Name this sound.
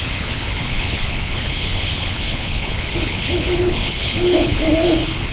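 owl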